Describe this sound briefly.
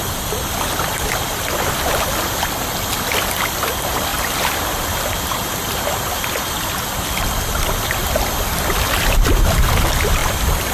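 Dental suction hissing and gurgling steadily while a hooked hand scaler scrapes black tartar off the teeth in many small scratchy clicks.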